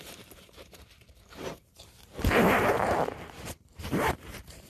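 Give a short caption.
Zippers on a nylon hiking backpack being pulled open and shut by hand, over and over in irregular strokes, with fabric handling rustle between them.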